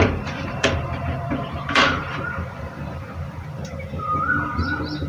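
A few light knocks and clicks of kitchen things being handled, the sharpest about one and a half seconds in, as oil is readied for a kadhai. Faint bird chirps come in near the end.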